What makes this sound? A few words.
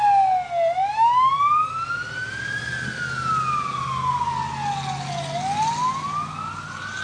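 siren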